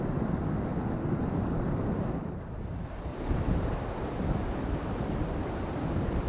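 Stream water rushing steadily over rocks at a small rapid and waterfall, with wind rumbling on the microphone. It drops a little for a moment about two and a half seconds in.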